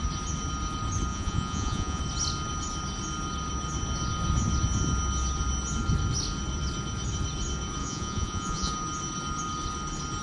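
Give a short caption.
Railway platform ambience beside a standing electric train: a steady low rumble under several steady high-pitched tones, with insects chirping in a fast repeating pattern.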